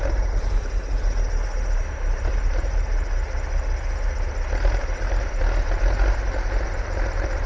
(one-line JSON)
{"date": "2010-07-04 02:10:00", "description": "Hardworking farmers spend white nights making silo. Tractor\nsounds at work 2am at night... Short soundwalk with binaural microphones.", "latitude": "59.26", "longitude": "27.38", "altitude": "75", "timezone": "Europe/Tallinn"}